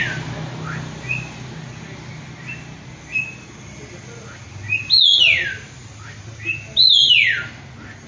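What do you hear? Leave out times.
Caged black drongo (srigunting hitam) calling.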